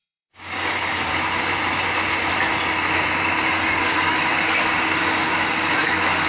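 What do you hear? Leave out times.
Crawler bulldozer's diesel engine running steadily while pushing soil.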